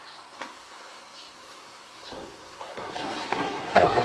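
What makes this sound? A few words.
water splashing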